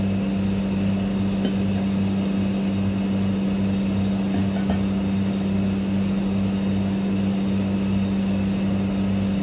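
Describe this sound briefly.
Steady electrical hum of a running appliance, even in level.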